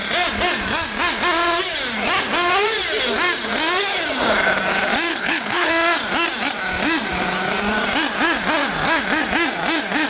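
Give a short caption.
A nitro R/C car's small glow-fuel engine revving up and dropping back again and again as it laps the track. Its pitch climbs and falls with each burst of throttle.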